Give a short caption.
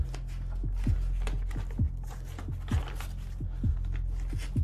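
Paper rustling and crackling as notebook pages are handled and turned.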